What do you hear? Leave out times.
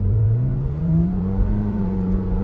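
Ferrari 458 Speciale's V8 with a Fi aftermarket exhaust, heard from inside the cabin while driving. The revs climb and fall several times.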